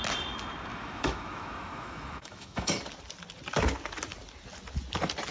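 Feet and hands striking stone, concrete and brick as parkour jumps, flips and vaults are landed: a string of separate sharp thuds and slaps, roughly one a second.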